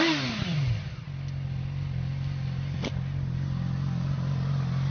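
2007 Yamaha R6's inline-four engine on its stock exhaust: a rev that rises and falls back, then settling into a steady idle about a second in. One click near the three-second mark.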